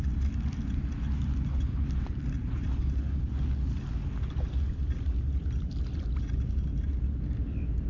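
Steady low rumble of wind on the microphone, with faint scattered ticks over it, as a spinning reel winds in a hooked whiting.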